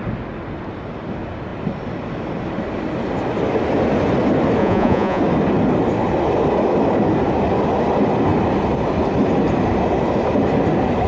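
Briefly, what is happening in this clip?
Double-deck SNCF TGV high-speed train running past on the tracks, a steady rumble of wheels on rails.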